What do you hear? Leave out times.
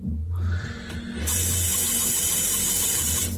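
Bathroom sink tap running.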